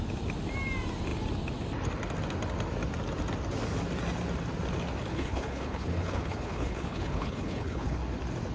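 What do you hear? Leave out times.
Hard-shell rolling suitcase being pulled.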